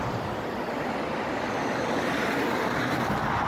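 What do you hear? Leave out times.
A road vehicle driving past.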